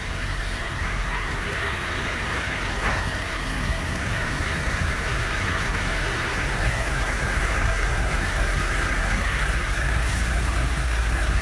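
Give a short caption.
Diesel engines of a long line of large farm tractors running together, a loud, steady low rumble.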